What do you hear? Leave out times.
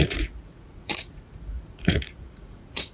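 Metal tweezers picking up small pieces of sealing wax from a glass dish.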